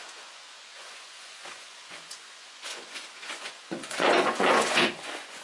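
A few faint clicks, then about four seconds in a loud burst of knocking and scraping handling noise lasting a little over a second.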